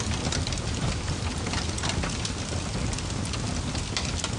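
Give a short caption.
Log fire burning: a steady low rumble of flames with frequent, irregular sharp crackles and pops from the burning wood.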